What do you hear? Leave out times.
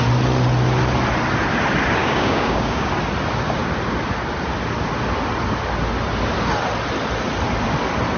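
Steady street traffic noise, a continuous wash of passing cars.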